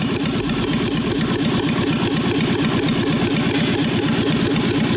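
Starter motor cranking an engine whose cam and crank timing gears have been swapped, so the cam turns twice per crank turn. It churns at a steady, even rhythm and does not catch: the engine only shuffles air back and forth, with its valves almost constantly open and next to no compression.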